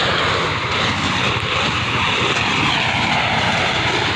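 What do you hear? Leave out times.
Steady rushing outdoor noise of wind on the phone's microphone, rising and falling slightly in level.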